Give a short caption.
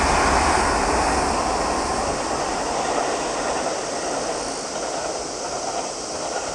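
JR West limited express electric train passing.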